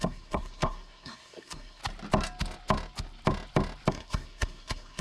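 Cleaver chopping a minced mixture with fresh herbs on a wooden chopping block: sharp knocks about three a second, pausing briefly about a second in.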